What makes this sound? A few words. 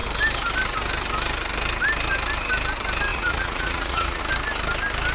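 toy tractor motor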